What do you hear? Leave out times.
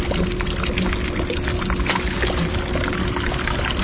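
Water pouring and trickling steadily, with a faint steady hum beneath it.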